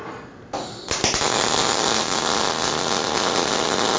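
MIG welding arc running on the butt joint of a steel foot ring. After a short sputter of starts, it burns steadily from about a second in, a dense sizzling crackle.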